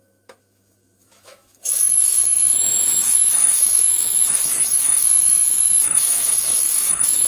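Electric drill boring through the sheet-metal stovetop with a metal drill bit, water-lubricated. After a few light clicks, it starts about one and a half seconds in and runs steadily with a high whine.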